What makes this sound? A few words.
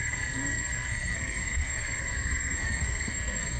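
wolf pup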